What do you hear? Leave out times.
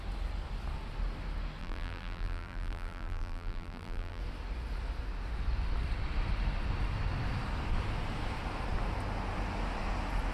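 Road traffic: a steady low rumble of passing vehicles.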